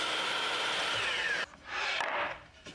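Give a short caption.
Makita 12-inch sliding compound miter saw making a test crosscut through a plywood board: the motor and blade run loud and steady with a high whine.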